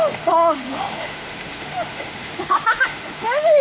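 Steady faint hiss of light rain, broken by a few short snatches of voice.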